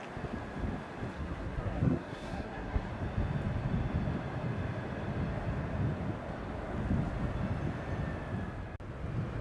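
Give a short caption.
Outdoor ambience dominated by wind buffeting the camera microphone, a loud uneven low rumble with gusts. It breaks off abruptly a few times.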